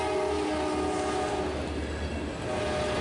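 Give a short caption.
Freight train passing close by.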